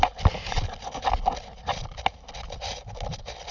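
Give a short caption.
Walking with a body-worn camera: a run of irregular knocks, scrapes and rubs as the camera and its mount brush against clothing, with footsteps through grass and onto pavement.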